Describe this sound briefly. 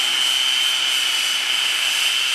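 Orenda OTF-3 industrial gas turbine running, a loud steady high compressor whine over a rushing hiss, its pitch creeping slowly upward.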